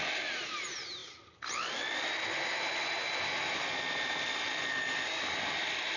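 Makita strip sander (narrow belt sander) sanding the cut end of a deck board, its motor running with a high whine. It winds down and stops about a second in, then spins up again at once and runs steadily, winding down at the end.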